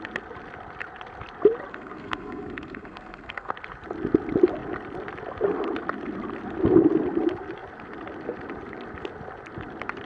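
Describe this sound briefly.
Underwater sound picked up by a snorkeler's camera.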